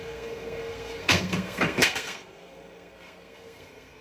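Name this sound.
toilet seat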